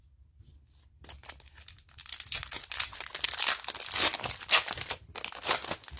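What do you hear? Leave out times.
Trading-card pack wrapper being torn open and crinkled by hand.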